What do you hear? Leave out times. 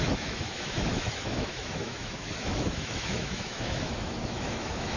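Typhoon-force wind and driving rain, the gusts buffeting the microphone into a loud, rumbling rush.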